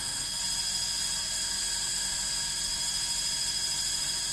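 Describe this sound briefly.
Small lathe motor spinning a pool cue shaft, running with a steady whine.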